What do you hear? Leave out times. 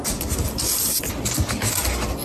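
Pencil scratching on paper and on corrugated cardboard against a ruler, with scattered light taps and clicks of tools handled on the table.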